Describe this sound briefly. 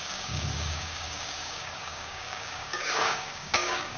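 Steel spatula stirring and scraping potato curry in a steel kadai.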